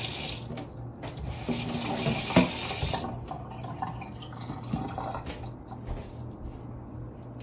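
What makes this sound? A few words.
water tap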